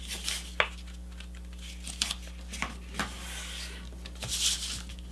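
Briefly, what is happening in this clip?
Sheet of paper being folded and creased by hand into a paper airplane: faint, scattered crinkles and rustles with short sharp taps as fingers press the creases flat.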